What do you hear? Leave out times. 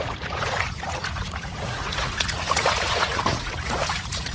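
Shallow water sloshing and splashing in irregular bursts as hands grope through it for catfish, over a steady low rumble.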